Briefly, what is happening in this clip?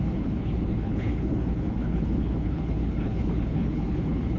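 Steady cabin noise of a Boeing 767-300 airliner in cruise, heard at a window seat over the wing: a deep, even rush of airflow and jet engine drone with a faint, steady higher whine.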